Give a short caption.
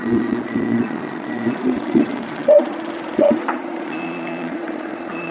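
Stepper motors of a Prusa 3D printer running during a print, making steady pitched hums that change pitch as the head and bed shift their moves, with a few faint higher beeping tones later on. Two short clicks.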